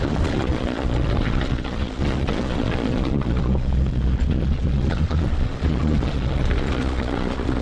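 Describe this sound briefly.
Wind rushing over the microphone and the tyres of a Trek Remedy full-suspension mountain bike rolling fast down a dirt downhill trail, a steady low rumble and hum.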